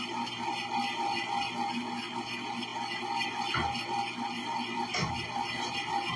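Electric ice cream maker running steadily, its motor humming as it churns the ice cream. Two short knocks come about three and a half and five seconds in.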